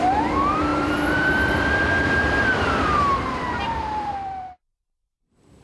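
Emergency vehicle siren wailing over city traffic noise: one slow rise in pitch, a hold, then a long fall. The sound cuts off abruptly near the end.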